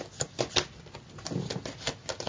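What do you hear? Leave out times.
Tarot deck being shuffled by hand: a run of quick, irregular papery clicks and taps of the cards, to draw a clarifier card.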